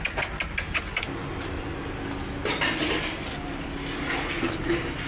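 A quick run of six or seven sharp clinks, about six a second, in the first second or so, followed by faint low noise.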